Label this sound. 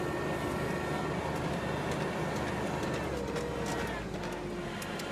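engine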